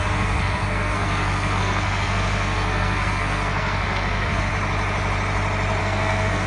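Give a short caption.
Liebherr A904C wheeled excavator's diesel engine running at a steady pitch.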